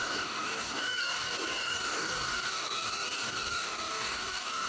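High-pitched motor whine of small FPV racing quadcopters in flight, the pitch rising and falling as the throttle changes.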